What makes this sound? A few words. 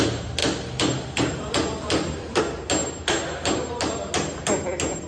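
hammer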